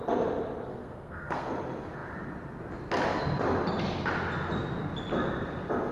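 Badminton rackets striking a shuttlecock in a rally, a sharp hit about every second, each echoing in a large hall.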